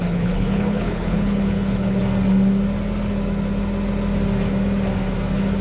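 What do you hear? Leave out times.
SAME Laser 150 tractor's diesel engine running, heard from inside the cab.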